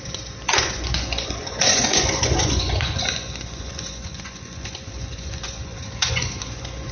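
Stick (shielded metal arc) welding arc crackling and spitting as the electrode burns along a steel pipe seam, with a sharp crack about half a second in and a louder run of crackling a little later.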